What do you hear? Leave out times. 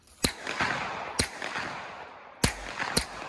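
Five suppressed pistol shots from a 9mm fitted with a Microtech Defense Industries R2K9 suppressor in its short K configuration, run wet, firing 115-grain rounds.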